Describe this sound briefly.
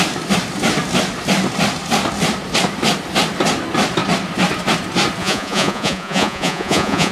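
GWR Manor class 4-6-0 steam locomotive No. 7812 working a train away.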